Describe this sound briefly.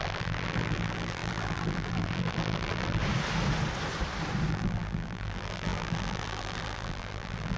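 Wind buffeting the microphone over waves breaking on the Lake Michigan shore.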